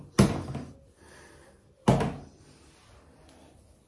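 Two sharp thumps, about a second and a half apart, each dying away quickly.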